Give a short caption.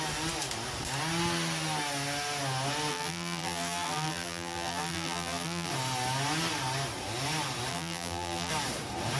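Chainsaw cutting through a ketapang kencana trunk, the engine's pitch rising and dropping over and over as the chain bites into the wood and frees again.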